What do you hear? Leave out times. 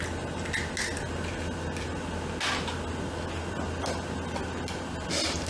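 Several sharp clicks and taps, two of them louder than the rest, as an egg is cracked against a stainless steel mixing bowl and its shell pulled apart.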